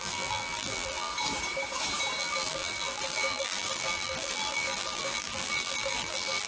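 Footsteps crunching and rustling through a thick layer of dry fallen leaves, about two steps a second.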